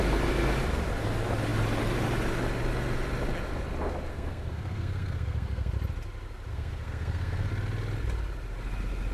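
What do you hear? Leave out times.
Honda NC750X's parallel-twin engine running steadily under way, heard from on the bike with a haze of wind rush.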